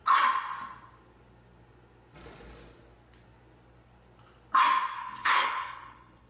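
French bulldog puppy barking: three sharp barks, one just after the start and two in quick succession about five seconds in, echoing off a tiled room.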